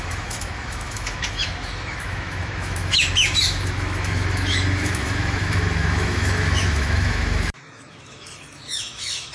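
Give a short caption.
A flock of rose-ringed parakeets giving short, shrill squawks in scattered clusters over a steady low rumble.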